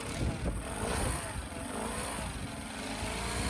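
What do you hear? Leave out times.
2006 Honda 8 hp four-stroke outboard running with its cowling off, clamped in a flush tub, being flushed with salt-removal solution. Its revs rise and fall a few times as the tiller throttle is worked.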